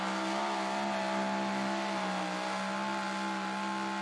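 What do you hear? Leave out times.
Supercharged engine of a super modified two-wheel-drive pulling truck at full throttle while dragging the pulling sled.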